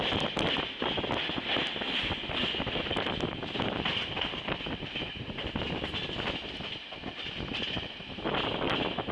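Passenger train running along the track, wheels clacking irregularly over rail joints over a steady rumble and rush of running noise; it eases off slightly about two-thirds of the way through, then grows louder again.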